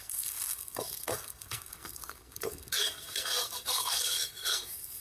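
Flat metal spatula scraping and knocking on an iron tava as a millet flatbread is loosened and turned: a few light clicks, then a stretch of scraping, then one sharp knock near the end.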